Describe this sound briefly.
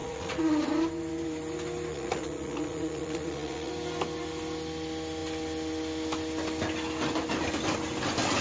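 Garbage truck's hydraulic compactor cycling.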